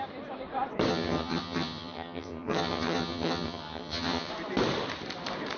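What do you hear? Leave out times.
Fireworks display.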